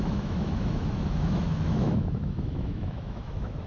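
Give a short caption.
Wind buffeting the microphone of a selfie-stick camera in tandem paragliding flight.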